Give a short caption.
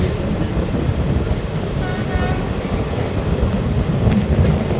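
ICF passenger coach running on the track: a steady low rumble of wheels on rail, with many sharp clicks and clatters as the wheels pass over rail joints.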